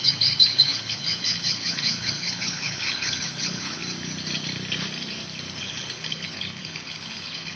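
A chorus of insects chirring: a high-pitched, rapidly pulsing buzz that goes on without a break, with a faint low hum underneath.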